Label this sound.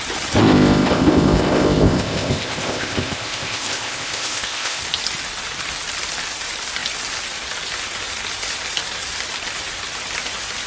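thunderstorm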